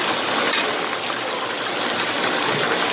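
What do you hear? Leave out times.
Chicken pieces sizzling steadily in hot oil in a large frying pan.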